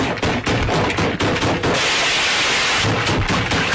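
Rapid, loud smashing blows of a stick into a heap of food, several a second, broken by about a second of hissing crash in the middle.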